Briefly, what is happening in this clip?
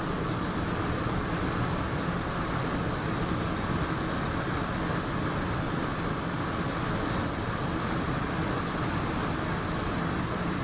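Steady cabin noise of a Cessna Citation XLS in flight: its twin turbofan engines and the airflow over the fuselage, heard from inside the jet.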